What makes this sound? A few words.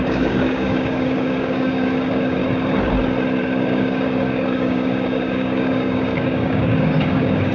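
mallet and gouge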